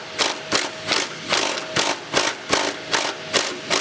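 An impact wrench fired in short, evenly spaced bursts, about eleven of them at two to three a second, on a transmission fastener that is not coming loose.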